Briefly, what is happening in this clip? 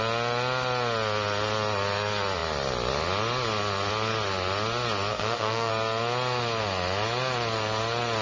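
Large two-stroke chainsaw (a Stihl 070) at full throttle, ripping lengthwise along a big hardwood log. The engine note wavers up and down continuously as the chain bogs and recovers in the long cut, dipping deeper a couple of times.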